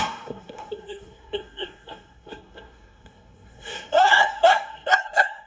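A sharp slap just after the start, a slipper striking the tile floor, followed by laughter: soft short chuckles at first, then loud laughing in a quick run of rising bursts from about four seconds in.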